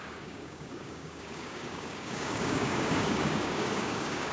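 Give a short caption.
Ocean surf breaking over rocks.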